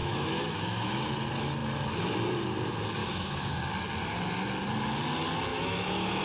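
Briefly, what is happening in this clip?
Several demolition derby cars' engines running hard at once, revving up and down as the cars shove against one another.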